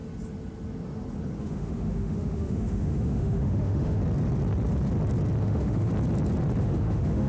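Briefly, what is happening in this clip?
Boeing 737-800's twin CFM56 jet engines heard from inside the cabin over the wing.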